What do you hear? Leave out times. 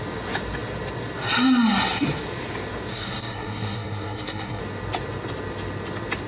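Scattered light clicks of a computer mouse and keyboard over steady room hiss and hum.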